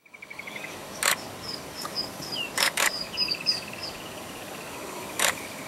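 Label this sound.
bird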